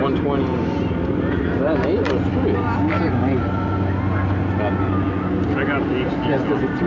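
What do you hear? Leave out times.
Steady low drone of an engine running at an even speed, with indistinct voices over it.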